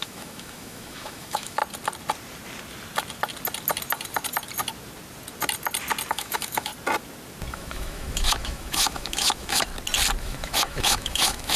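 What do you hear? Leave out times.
Knife chopping red onion and green chillies on a plastic cutting board: quick runs of sharp taps as the blade strikes the board.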